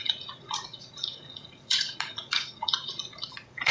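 Close-up wet chewing of tender beef neck bone meat and noodles: soft squelches, then a string of sharp, wet lip smacks from about two seconds in, the loudest near the end.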